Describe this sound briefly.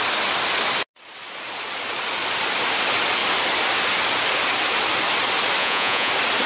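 Steady rain falling on forest foliage, a continuous hiss.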